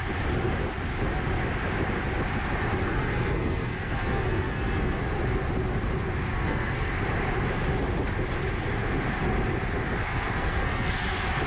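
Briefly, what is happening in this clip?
Steady rush of wind over a bike-mounted camera's microphone at about 22 mph, mixed with the tyre noise of road bikes riding in a pack on asphalt.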